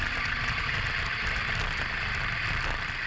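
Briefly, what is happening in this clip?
Honda CBR1000 inline-four motorcycle engine in a homemade crosskart buggy, revving up and down repeatedly as it drives. Heavy low rumbling wind and road noise sits under it, picked up by the exposed camera near the front tyre.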